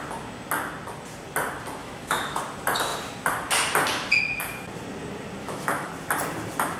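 Table tennis rally: the ball clicks sharply off Butterfly Super ZLC carbon blades with Tenergy 05 rubbers and off the table, in a steady rhythm of about two to three hits a second, each with a short ring. A brief high squeak comes near the middle.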